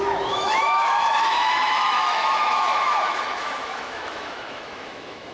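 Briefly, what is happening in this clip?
Crowd of spectators cheering.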